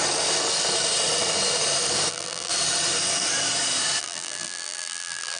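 Cordless drill running steadily, spinning a square wooden stick as it is forced through a hole in a steel dowel plate: the wood scraping against the steel as it is shaved round.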